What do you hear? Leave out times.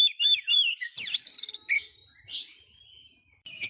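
Oriental magpie-robin singing: long phrases of varied whistles and fast rattling trills, broken by short pauses.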